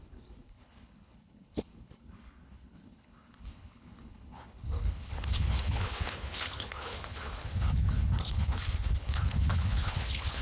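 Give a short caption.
Footsteps crunching through dry fallen leaves on a stone path, a person walking along with a golden retriever.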